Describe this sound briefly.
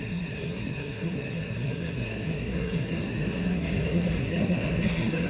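Motorola HT1250 handheld radio's speaker putting out a steady hiss with a low hum and no voice, slowly growing louder: an open channel between dispatch messages.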